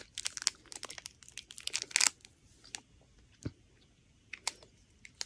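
Plastic candy wrapper crinkling and tearing in quick, sharp crackles as a chewy candy is unwrapped by hand, thinning out to a few scattered clicks after about two and a half seconds.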